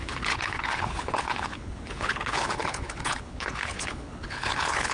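Earrings clinking and jingling against each other as fingers rummage through a jewelry box full of them: runs of small irregular clicks and rattles in several clusters.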